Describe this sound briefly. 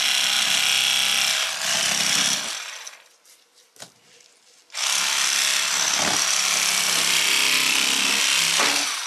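Electric fillet knife running while it cuts walleye fillets.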